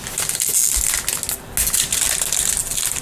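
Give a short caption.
Foil wrapper of a Panini Mosaic trading-card pack crinkling as it is handled and torn open by hand.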